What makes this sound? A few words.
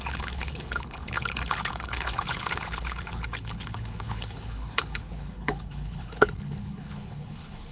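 water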